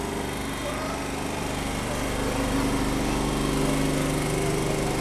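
A small engine running steadily with an even mechanical drone, growing a little louder about three seconds in.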